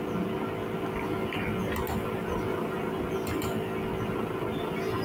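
A handful of faint computer mouse clicks, some in quick pairs, over a low steady hum.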